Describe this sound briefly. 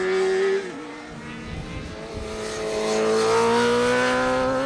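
Superbike engine revving hard on a race track.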